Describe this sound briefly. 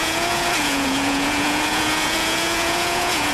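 Nissan GT-R's twin-turbo V6, tuned to 700 hp, accelerating hard down a straight, heard from inside the cabin.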